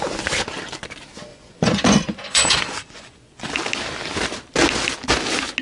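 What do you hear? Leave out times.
Camping gear being handled: clothing and gear rustling, with irregular knocks and clatters as a storage box is worked over and a small portable gas heater is lifted and set down.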